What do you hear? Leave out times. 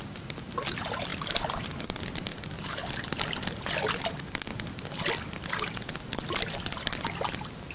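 Ambient bonfire and lakeshore sound: a wood fire crackling and popping irregularly over a steady low rush, mixed with water lapping.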